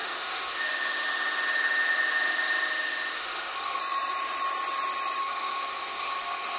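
Heat gun running steadily: an even rush of blown air with a thin whine held at one pitch.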